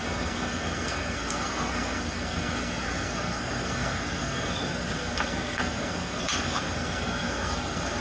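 Light clicks and taps of a fuel rail and fuel injectors being handled and pushed back into place, the sharpest about six and a half seconds in, over a steady low hum.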